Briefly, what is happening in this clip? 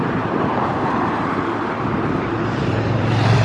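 Inside a moving London double-decker bus.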